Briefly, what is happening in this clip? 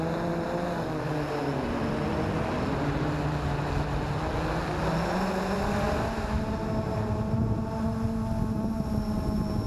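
Blade 350 QX2 quadcopter's four brushless motors and propellers whining steadily, heard from its onboard camera with wind noise.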